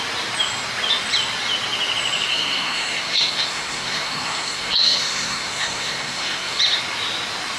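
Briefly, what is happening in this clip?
Small birds calling.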